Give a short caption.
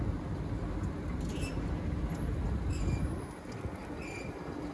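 MAN 35.480 mixer truck's diesel engine running steadily, a low rumble with a constant hum.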